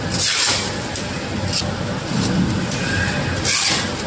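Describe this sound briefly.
Compressed air hissing in short, sharp releases at irregular intervals, about a dozen.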